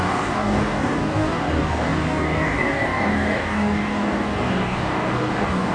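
Steady, loud wash of moving water and echoing hall noise of an indoor waterpark's lazy river, with faint distant voices.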